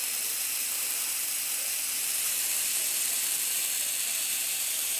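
Lego Technic gearbox driven by a Lego Power Functions electric motor, running steadily: the motor whirs and the plastic gears mesh, growing slightly louder about two seconds in.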